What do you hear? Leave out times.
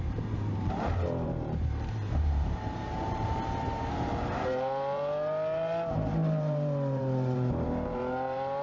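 Lamborghini Aventador's V12 engine under hard acceleration, heard from the driver's seat. After a rougher stretch of engine and road noise, it revs repeatedly, the pitch climbing and dropping over and over.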